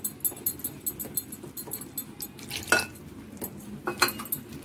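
A metal spoon stirring flour in a glass bowl, scraping and clinking against the glass, with a few sharper clinks about three and four seconds in.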